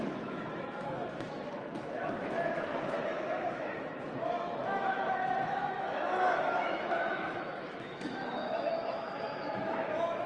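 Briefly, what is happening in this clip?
Dodgeball game in a gym: rubber dodgeballs smacking and bouncing off the hard floor at irregular intervals, over continuous indistinct shouting and chatter from players and spectators.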